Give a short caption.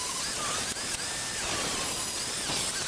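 Soft rubbing of a towel wiping a steel cleaver blade.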